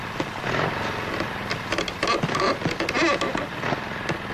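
Motorcycle engines of sidecar motorcycles running with a steady buzz. A cluster of sharp cracks and clicks comes about one and a half seconds in and lasts over a second.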